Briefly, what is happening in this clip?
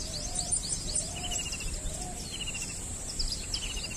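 Wild birds chirping and trilling in many short calls over a steady high-pitched hiss.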